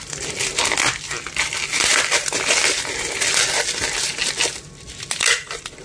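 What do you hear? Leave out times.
Plastic bubble wrap being slit open with a folding knife and pulled off a small cardboard box, crinkling and tearing irregularly with sharp crackles.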